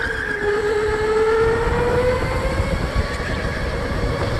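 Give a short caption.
Electric go-kart's motor whining, rising in pitch as the kart speeds up and falling as it slows, several times over, with a steady heavy rumble underneath.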